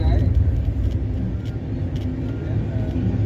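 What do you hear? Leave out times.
Steady low rumble of a moving passenger train heard from inside the coach, with people talking in the background.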